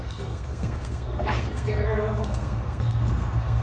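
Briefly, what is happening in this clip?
A Thoroughbred mare's hoofbeats trotting on soft sand arena footing, over a steady low hum.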